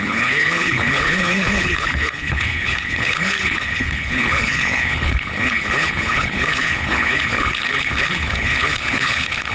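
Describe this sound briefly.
Dirt bike engine heard onboard, revving up and falling back again and again as the rider accelerates and shifts through the corners and straights.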